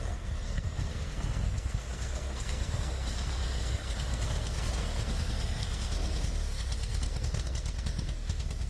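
GAZ-AA 'polutorka' truck's four-cylinder engine running on wood gas from spruce cones, moving slowly past at close range with a steady low engine sound.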